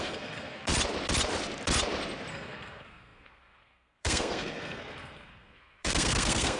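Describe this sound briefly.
AK-47 rifle firing on full automatic: short bursts of rapid shots, each dying away in a long echoing tail. They come in three volleys of several bursts each, with brief silences between.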